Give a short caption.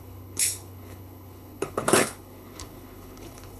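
Small metal tools and parts clinking on a workbench.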